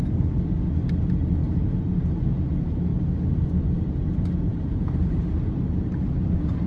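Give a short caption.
Steady low rumble inside the cabin of a Singapore Airlines Airbus A350 on the ground after landing, from its Rolls-Royce Trent XWB engines and the aircraft rolling, with a few faint knocks.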